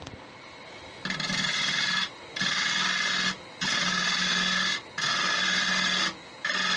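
Turning gouge cutting spalted beech spinning on a wood lathe. It makes five rasping cutting passes of about a second each, with brief pauses between them, starting about a second in.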